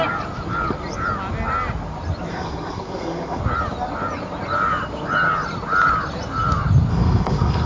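A bird calling over and over in short arched calls, about twice a second, then a single sharp crack near the end.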